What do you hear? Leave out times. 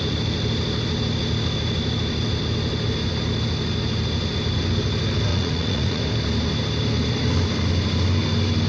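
Pulling tractor's engine working hard under load.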